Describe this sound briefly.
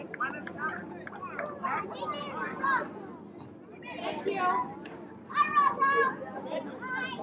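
Indistinct background chatter of several voices, some of them high-pitched, none of it clear speech.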